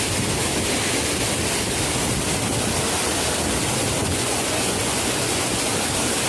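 Steady rush of wind and road noise inside the cab of a moving vehicle at speed.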